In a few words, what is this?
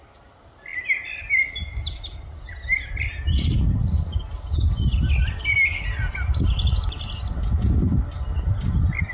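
birds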